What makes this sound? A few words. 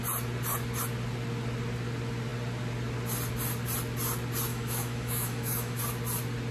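hairspray can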